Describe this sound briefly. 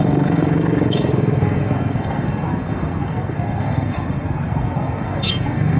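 Street ambience.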